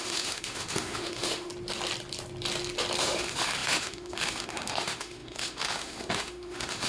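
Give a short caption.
Clear plastic protective bag crinkling and rustling in irregular bursts as it is handled and pulled off a new laptop.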